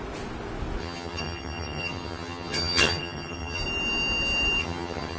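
Motherboard's onboard buzzer sounding the RAM beep code, the warning for no memory installed: a high-pitched beep of under a second, then a longer beep of about two seconds. A click comes about three seconds in.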